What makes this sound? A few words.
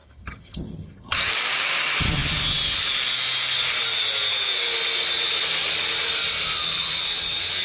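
drill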